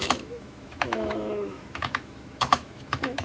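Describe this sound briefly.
Typing on a computer keyboard.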